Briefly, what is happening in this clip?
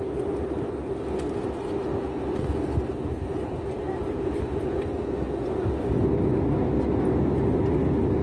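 Steady cabin roar of a jet airliner in flight, heard from a window seat beside the wing's turbofan engine.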